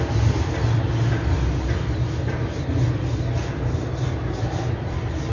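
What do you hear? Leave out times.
Graphite pencil rubbing and scratching on drawing paper as small circles are sketched, over a steady low hum.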